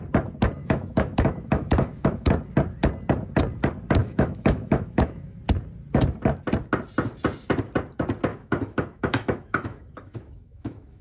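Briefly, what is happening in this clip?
Stone pestle pounding sliced lemongrass and leaves in a stone mortar for kroeung paste.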